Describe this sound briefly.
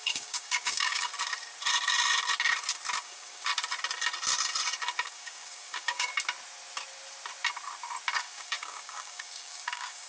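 Pallet-timber pieces being knocked and slid together on a wooden workbench during a glue-up, with a steel bar clamp clattering as it is handled.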